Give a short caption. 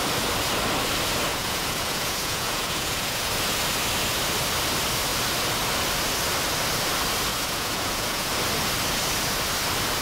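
English Electric Lightning F.6's twin Rolls-Royce Avon turbojets running at high power on a ground run, a very loud, steady rushing noise.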